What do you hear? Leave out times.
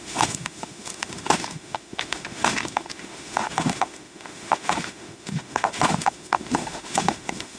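Handling noise on a phone's microphone: irregular sharp clicks and knocks, bunched closer together late on.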